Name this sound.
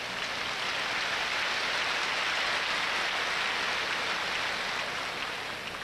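crowd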